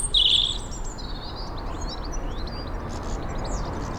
Plymouth, UK - Robin and pigeons
25 January 2014